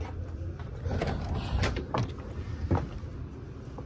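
Footsteps and a few short scuffs and knocks as someone climbs concrete steps onto a porch, over a steady low rumble of outdoor noise.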